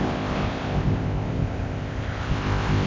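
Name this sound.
ocean waves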